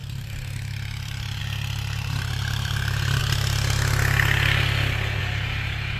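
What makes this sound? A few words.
utility vehicle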